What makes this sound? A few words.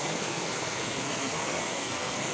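stream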